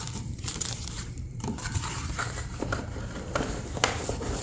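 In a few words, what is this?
bubble wrap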